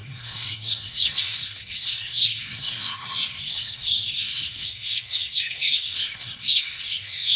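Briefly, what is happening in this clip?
Many small birds chirping, a constant dense chatter of short high notes.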